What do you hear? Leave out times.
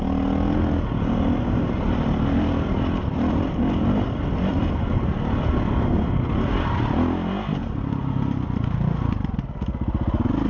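KTM dirt bike engine running as it climbs a rough trail.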